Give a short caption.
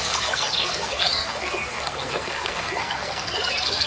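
Steady running-stream ambience with a bird singing over it.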